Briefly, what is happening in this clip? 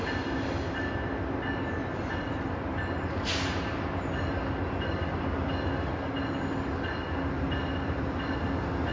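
VIA Rail P42DC diesel locomotive approaching with a passenger train. The engine and wheel rumble grows steadily louder.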